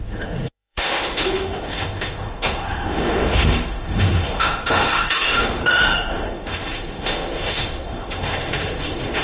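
Hand kneading crumbled chhena on a stainless steel plate: the palm and fingers press and scrape against the metal in irregular scrapes and knocks, the loudest two about halfway through. The sound cuts out briefly about a second in.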